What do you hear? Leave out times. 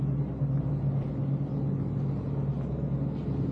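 Steady low hum of a vehicle or motor, holding several tones that shift in pitch now and then, with scattered light ticks over it.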